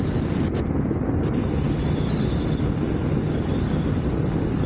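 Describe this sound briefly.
KTM 890 Adventure R's parallel-twin engine running steadily at cruising speed, with wind rushing over the rider's microphone. The level holds steady throughout, with no gear changes or revving.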